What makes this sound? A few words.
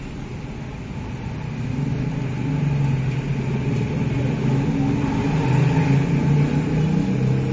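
bus engine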